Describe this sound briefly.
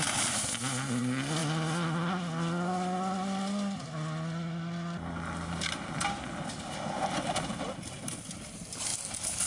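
Rally cars accelerating flat out along a gravel stage, their engines revving hard, with the pitch climbing through each gear and dropping sharply at every upshift, several times over, over the noise of tyres on loose gravel.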